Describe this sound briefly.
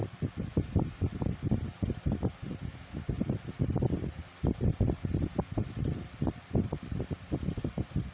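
Air from a fan buffeting the phone's microphone, an uneven low rumble that swells and drops in quick gusts.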